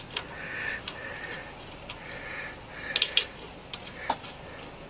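Light metallic clicks and faint scraping as a steel guide pin is turned by hand into a Lada Kalina's rear brake drum and hub. The clicks are scattered, with a quick cluster of a few about three seconds in.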